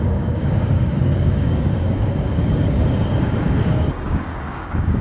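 Belgian Coastal Tram running past on its track: a loud low rumble with a faint steady whine above it. The sound breaks off about four seconds in, leaving softer, gusty outdoor noise.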